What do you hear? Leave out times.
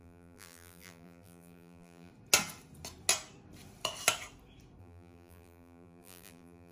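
Metal kitchen utensils clinking against a metal pan.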